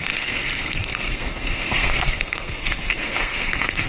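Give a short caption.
Skis sliding and turning through snow.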